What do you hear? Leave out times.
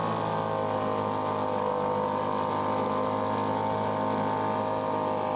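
British Seagull two-stroke outboard motor running in a bin of water.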